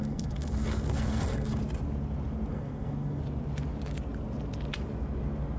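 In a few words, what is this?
paint sprayer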